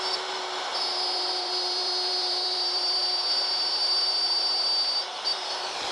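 Festool OF 1400 plunge router running at full speed while its bit cuts the final, deepest pass of a mortise in wood: a steady high whine over the cutting noise, dipping briefly about four and a half seconds in.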